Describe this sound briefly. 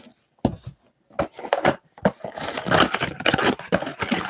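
Cardboard blaster boxes of trading cards being torn open and handled: irregular bursts of tearing, crinkling and crunching, with short pauses and a few sharper rips.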